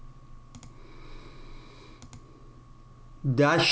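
A few faint clicks, typical of a computer mouse, over a faint steady hum, then a man's voice starts speaking loudly near the end.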